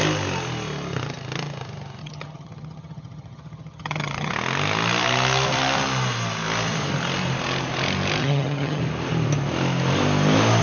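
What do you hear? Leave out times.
ATV engine running close by, its pitch rising and falling as it revs while pushing snow with its plow blade.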